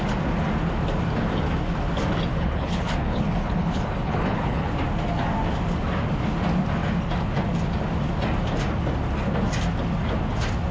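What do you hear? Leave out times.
Farmall tractor's four-cylinder engine running steadily as it pulls across a field, with frequent irregular clanks and rattles from the tractor and its towed wagon.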